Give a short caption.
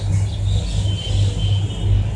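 Low background hum that pulses steadily.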